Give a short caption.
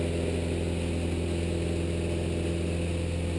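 Piston engine and propeller of a high-wing single-engine light aircraft droning steadily in flight, heard inside the cabin.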